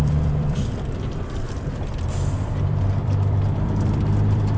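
Semi-truck's diesel engine running at low speed, its pitch stepping down about a second in and back up a little midway, with scattered light knocks and rattles.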